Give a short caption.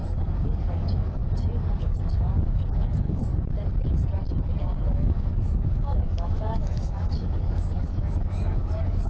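Loud, steady low rumble aboard a moving cruise boat, with passengers' voices faintly behind it.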